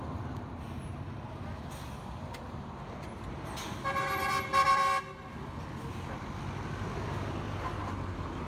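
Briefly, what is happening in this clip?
Road traffic running steadily.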